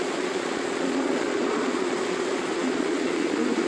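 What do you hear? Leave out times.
Subway train standing in a station with its doors open: a steady hum from the idling car, a constant hiss with one steady humming note running under it.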